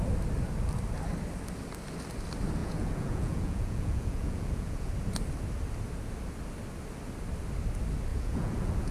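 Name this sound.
wind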